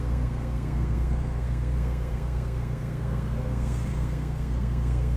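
Steady low hum and rumble of room tone, with no other sound of note.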